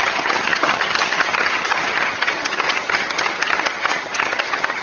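Audience applauding: a dense patter of hand claps that starts abruptly and thins out near the end.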